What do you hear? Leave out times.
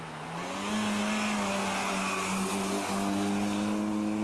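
Engine of a small historic hatchback race car at high revs as it passes and pulls away up the hill.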